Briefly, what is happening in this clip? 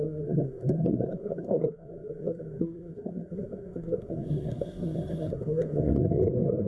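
Muffled underwater rumble picked up by an action camera sealed in a waterproof housing while diving, rising and falling in level.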